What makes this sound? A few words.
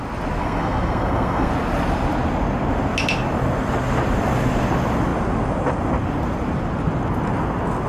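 street traffic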